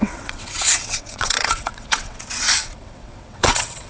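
Daisy Red Ryder lever-action spring BB gun fired twice, about a second and a half apart, each shot a sharp snap. Between the shots comes the rasp of the lever being worked to cock it.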